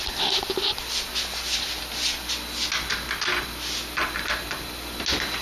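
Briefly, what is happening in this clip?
Footsteps and sharp handling clicks.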